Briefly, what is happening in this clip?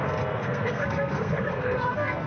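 Delta Airbus A330-900neo's Rolls-Royce Trent 7000 jet engines during the landing rollout.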